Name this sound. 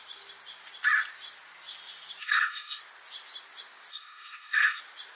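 songbird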